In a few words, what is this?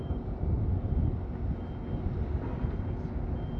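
reversing alarm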